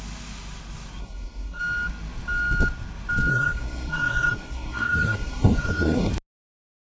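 Hitachi ZW220 wheel loader's reversing alarm beeping six times, about one beep every 0.8 seconds starting about two seconds in, over the rumble of its diesel engine as it backs up. A few heavy knocks sound along with the beeps, and all sound cuts off abruptly near the end.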